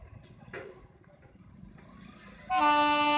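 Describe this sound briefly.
Low traffic rumble at a railway level crossing.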